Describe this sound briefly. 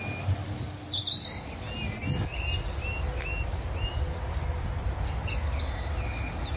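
Outdoor birdsong: several small birds chirping and trilling in short, scattered phrases over a low, steady rumbling background noise.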